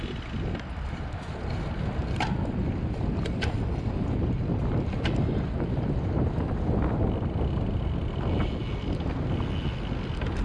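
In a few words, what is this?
wind noise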